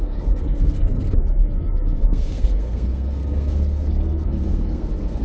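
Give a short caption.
Steady low rumble and hiss of a car driving on a rain-soaked road, heard from inside the cabin.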